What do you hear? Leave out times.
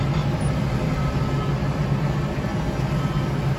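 Kubota tractor's diesel engine running steadily under load as its front-mounted snow blower throws wet slush, heard from inside the cab.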